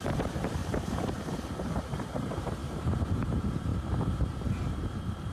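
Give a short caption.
Riding noise from a moving vehicle: a loud, gusty rush of wind on the microphone over engine rumble.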